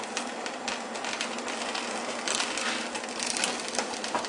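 Leftovers sizzling in a covered skillet on a gas burner: an even frying hiss with a crackle of small pops as the cheese melts and the bottom crisps, and a few louder ticks a little past the middle.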